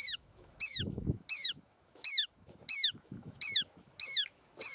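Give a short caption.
Shikra calling over its prey.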